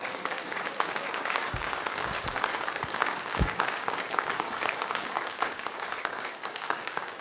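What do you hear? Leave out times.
Congregation applauding.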